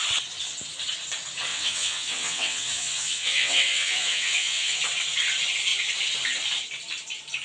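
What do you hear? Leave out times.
Pieces of hilsa fish sizzling in hot oil in a steel kadai, a steady frying hiss with scattered pops and spits.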